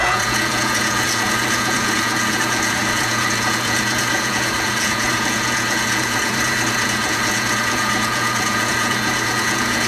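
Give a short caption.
1953 BCA jig borer running steadily, its motor and spindle drive giving a constant hum made of several steady tones while the tool cuts into a brass workpiece.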